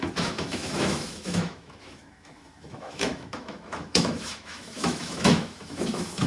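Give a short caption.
Plastic snake tubs scraping and knocking as they are pulled off a stack and slid into the shelves of a Freedom Breeder FB1030 stainless steel reptile rack. The sounds come in irregular bursts, with a few sharp knocks.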